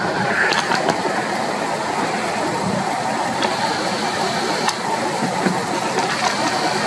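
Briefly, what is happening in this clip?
Steady outdoor background noise, with a few short sharp clicks scattered through it.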